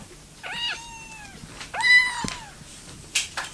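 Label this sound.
kitten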